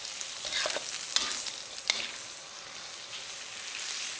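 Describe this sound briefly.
Flat rice noodles with shrimp and pork sizzling in a hot wok while a spatula stirs and tosses them, its many quick scrapes and knocks against the pan sounding over a steady hiss.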